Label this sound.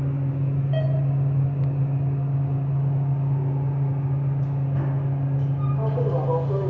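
elevator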